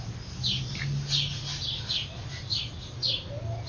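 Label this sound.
bird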